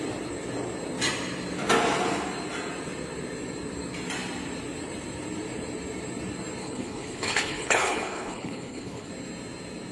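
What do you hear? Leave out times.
Plate leveler machine running with a steady hum.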